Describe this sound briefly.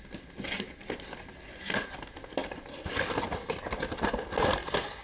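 Action figure packaging being opened by hand: the cardboard box and its clear plastic window and tray crinkle and rustle, with irregular sharp clicks and snaps.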